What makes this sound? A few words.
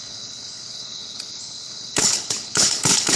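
paintball gun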